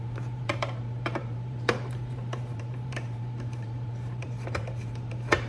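A screwdriver taking the screws out of the back of a wooden picture frame: a few irregular light clicks and taps of metal on the screws and frame, over a steady low hum.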